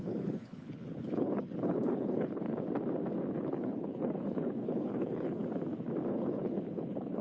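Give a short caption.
Wind buffeting the microphone of a phone carried by a moving cyclist.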